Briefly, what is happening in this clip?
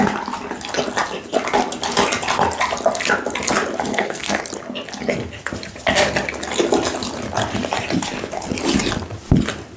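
A pit bull chewing raw meat on the bone close to a microphone: wet smacking and a dense, irregular run of sharp crunches and crackles.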